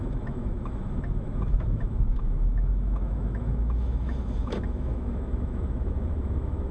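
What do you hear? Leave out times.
Car driving, heard from inside the cabin: a steady low rumble of engine and road noise.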